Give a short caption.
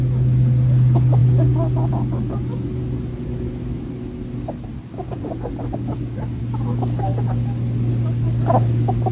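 Chickens clucking in a few short runs over a steady low hum, which is the loudest sound.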